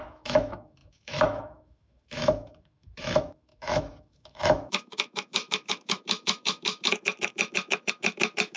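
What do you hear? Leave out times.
Santoku knife slicing onion on a cutting board.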